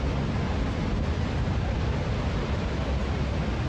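Steady rushing roar of Niagara Falls' Horseshoe Falls, heard from above, with wind gusting on the microphone.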